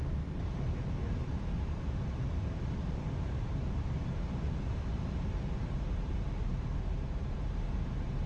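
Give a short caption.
Steady flight-deck noise of an airliner on final approach: an even, deep rumble of airflow and engines heard inside the cockpit, unchanging throughout.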